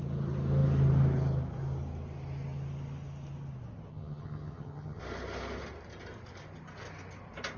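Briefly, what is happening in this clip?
Highway traffic passing, several vehicles rising and fading one after another, two of them heavy trucks with a low engine hum. Between the pass-bys, metal tow chains clink and rattle as they are handled at the flatbed deck.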